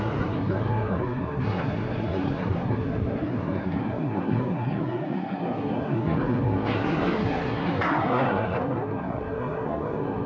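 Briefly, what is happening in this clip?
Thunder: a sharp crack.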